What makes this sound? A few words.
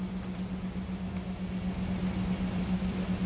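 machine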